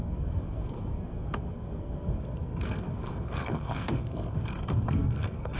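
Irregular clicks and knocks of hands and tools working at a Volvo VNL semi truck's headlight housing, mostly in the second half, with two louder knocks about four and five seconds in, over a steady low rumble.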